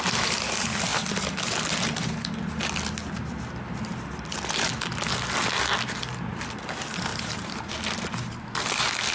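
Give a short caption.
Paper burger wrapper crinkling and rustling as it is pulled open by hand, in a run of uneven bursts.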